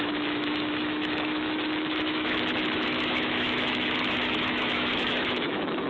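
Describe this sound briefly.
Several motorcycle engines running together at a steady cruise, their tones drifting slightly up and down, over a loud, even rush of noise.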